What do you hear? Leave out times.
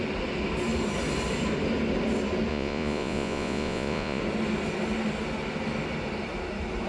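Koleje Mazowieckie EW60 electric multiple unit running past along the platform.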